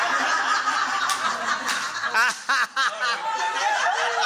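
A group of people laughing together, loud and overlapping, breaking out all at once at the start, with quick ha-ha pulses about halfway through and laughing voices trailing into talk near the end.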